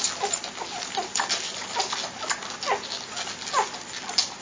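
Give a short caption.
Newborn puppies nursing.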